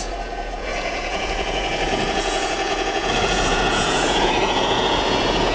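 1:10-scale RC crawler driving through snow, its on-board sound module playing a steady engine sound along with the electric motor and drivetrain running. A thump comes right at the end.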